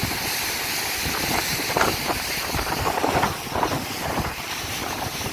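Wind buffeting the microphone in a steady rumble, with several brief, uneven louder bursts in the middle.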